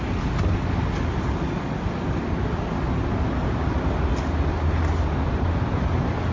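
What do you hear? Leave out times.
Steady low outdoor rumble of street and traffic noise.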